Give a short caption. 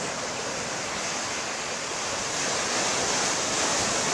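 Ocean surf breaking and washing up a sandy beach, a steady rushing noise that swells and eases with each wave.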